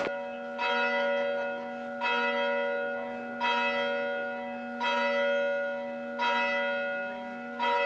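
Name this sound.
church bell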